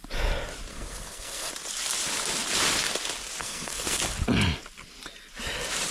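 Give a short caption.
Tall grass and brush rustling and swishing against the body and camera as someone pushes through dense vegetation on foot, with footsteps.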